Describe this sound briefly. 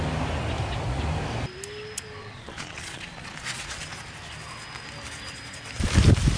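Liquid poured from a bucket into a fence post hole around a wooden post, sloshing as it fills the hole, among scattered knocks and clicks of work.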